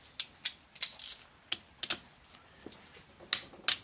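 Irregular sharp metallic clicks and clinks of a ratchet wrench and socket working the cylinder head nuts of a Honda CB750 engine, about ten in all, the loudest two near the end.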